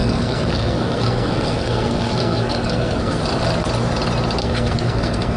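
Electric dirt bike with a 3000 W QS 138 mid-drive motor riding slowly past on a street: a steady low hum under light outdoor background noise, with a single sharp click about three and a half seconds in.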